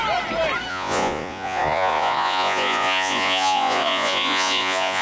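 Football crowd shouting and cheering during a play, many voices overlapping, with a single sharp crack about half a second in.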